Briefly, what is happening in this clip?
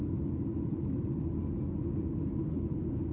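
Steady cabin noise of a Boeing 737-800 in flight, heard from inside the cabin: a loud, unchanging low drone of the CFM56-7B engines and airflow, with a faint steady whine above it.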